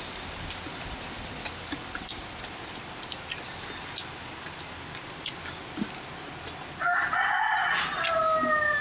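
A rooster crows once, about six and a half seconds in: a harsh call lasting roughly two seconds that trails off into falling notes. Before it, there are faint clicks and smacks of people eating by hand.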